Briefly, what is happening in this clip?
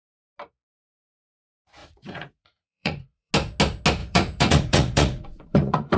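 Hammer strikes: a few scattered knocks.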